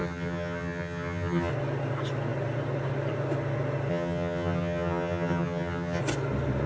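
A steady low mechanical hum with a few faint clicks and taps over it. The hum cuts off abruptly near the end.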